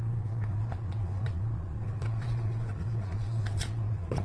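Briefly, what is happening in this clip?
Trading cards being handled and slid into sleeves: scattered light clicks, taps and rustles, with a couple of sharper knocks, over a steady low hum.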